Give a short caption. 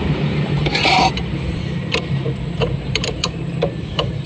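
Small metallic clicks and taps of an L-shaped wrench working the bleeder nipple on a motorcycle disc-brake caliper as it is tightened.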